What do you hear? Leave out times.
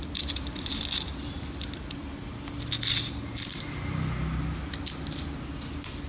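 Hand work on a landing-net handle built from an old fishing-rod section: scattered small clicks, taps and handling noises.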